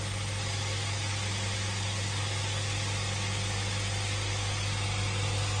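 SIP QT100/10 low-noise twin-motor air compressor running steadily, a constant low hum with an even hiss, as it fills its empty tank.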